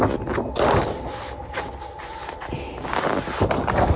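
A large paper poster being handled and refolded, rustling, with one sharp crackle of paper about a second in and a softer rustle near the end.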